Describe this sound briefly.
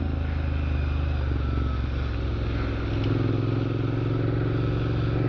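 Motorcycle engine running under way, heard from the bike's own handlebar camera, its pitch climbing and dipping several times with the throttle.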